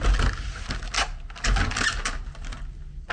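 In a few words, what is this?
plastic container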